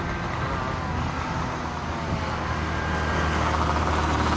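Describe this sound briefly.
Several Piaggio Ape three-wheelers racing up the road one after another, their small engines revving high. The engine note rises and falls in pitch several times as the vehicles come by.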